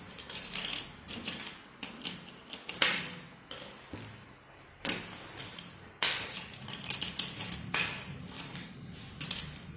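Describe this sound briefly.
Cardboard jigsaw puzzle pieces being handled and fitted together: irregular light taps and clicks, with a few sharper knocks.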